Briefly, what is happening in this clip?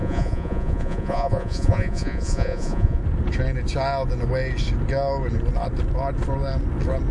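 A person's voice, not picked out as words, over the steady low rumble of a car.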